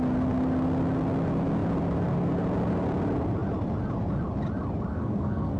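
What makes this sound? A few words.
police siren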